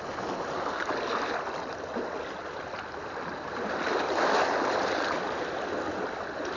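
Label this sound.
sea waves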